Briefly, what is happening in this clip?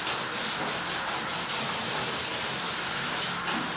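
Small 4-inch paint roller rolling wet paint over vinyl wallpaper.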